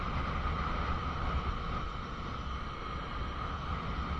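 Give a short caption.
2001 Honda CBR600 F4i's inline-four engine running steadily while riding along, with a faint tone that drifts gently in pitch, under a heavy rumble of wind on the camera microphone.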